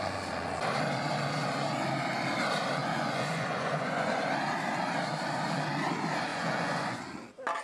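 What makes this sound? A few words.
gas torch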